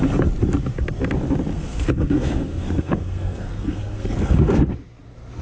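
Footsteps and knocks on corrugated roofing sheets as someone walks across a roof, with wind buffeting the microphone. The knocking and rumble drop away suddenly about four and a half seconds in, leaving it quieter.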